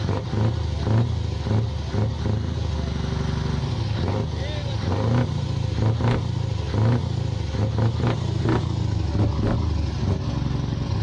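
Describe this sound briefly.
Scania R500 truck's V8 diesel being revved hard through its side exhaust pipe, the engine note swelling and falling.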